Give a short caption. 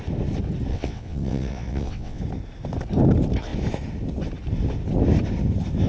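Footsteps crunching through snow on lake ice at a walking pace, with a low rumble under them.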